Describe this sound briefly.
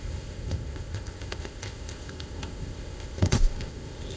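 Irregular sharp clicks and taps of hands and a screwdriver working on the plastic parts of an Epson inkjet printer around its print head carriage, as the head is taken out.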